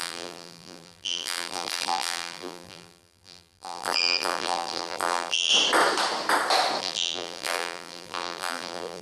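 Table tennis ball struck by rubber bats and bouncing on the table in quick doubles rallies: a run of sharp pings and clicks, with a short break about two and a half seconds in.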